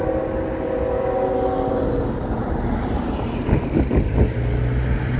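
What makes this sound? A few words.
train horn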